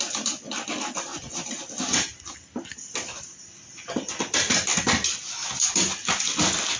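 Utility knife cutting and scraping at a sealed cardboard box: a run of scratchy strokes and small clicks, busier in the second half.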